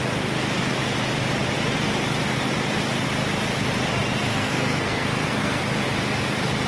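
Steady rushing roar of fast-flowing water, even and unbroken, with a low hum underneath.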